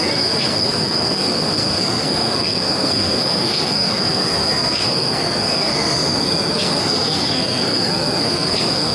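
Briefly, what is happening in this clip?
A steady, high-pitched insect trill.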